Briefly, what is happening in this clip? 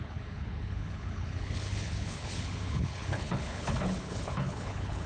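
Diesel engines of heavy construction machinery running steadily with a low rumble.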